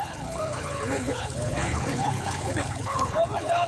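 A low motor-vehicle engine rumble, steady through most of the clip and fading near the end, under people talking and crowd chatter.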